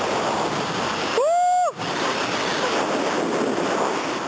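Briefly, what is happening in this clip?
Wind rushing over the microphone during a tandem paragliding flight just after launch, a steady loud rush with gusts that swell and fade.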